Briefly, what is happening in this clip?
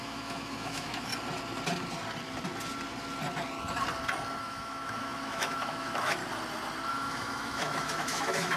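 JCB 3CX backhoe loader's diesel engine running under hydraulic load.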